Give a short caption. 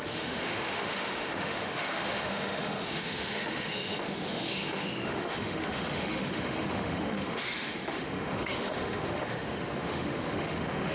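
Freight train wagons rolling past.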